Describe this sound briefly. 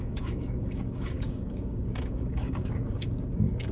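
Chewing and mouth sounds of someone eating chili cheese fries.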